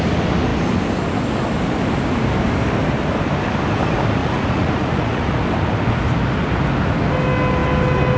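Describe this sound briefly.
Steady city traffic noise.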